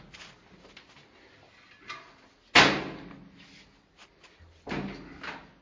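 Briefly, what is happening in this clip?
A series of irregular sharp knocks and clatters, about seven in all.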